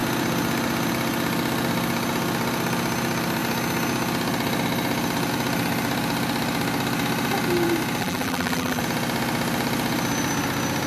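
Front-loading washing machine on its final spin with an overloaded drum, the drum and motor running at a steady speed with an even mechanical hum. The spin holds at about 800 rpm and does not reach the machine's top spin speed.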